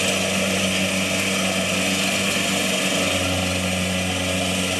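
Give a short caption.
Rice combine harvester's engine running steadily as the tracked machine crawls through deep mud and water; its low hum dips and comes back a few times.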